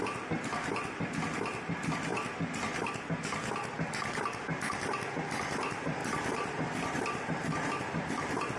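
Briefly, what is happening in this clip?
Automatic paper-tag hole-punching machine running.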